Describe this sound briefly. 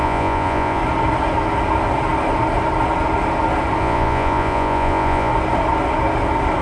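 Railway locomotive running steadily: a constant low drone with a held, higher whine on top, unchanging throughout.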